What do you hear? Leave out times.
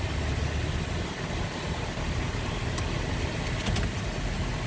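Van engine and road noise heard from inside the cabin while driving: a steady low rumble.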